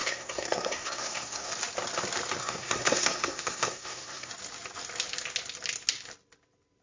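Popped popcorn pouring out of a plastic tray into a bowl: a dense rattle and patter of many light kernels falling and tumbling, with a couple of louder spurts as the tray tips further. It stops abruptly about six seconds in.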